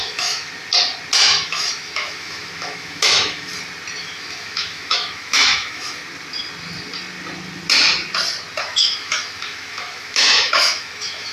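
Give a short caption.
Kitchen knife chopping on a wooden cutting board.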